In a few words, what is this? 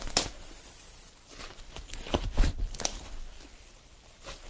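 slime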